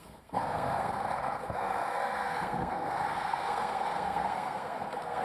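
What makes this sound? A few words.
kayak hull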